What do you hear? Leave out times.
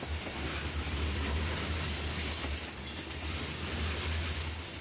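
A freight train of tank cars rolling steadily past with a continuous deep rumble.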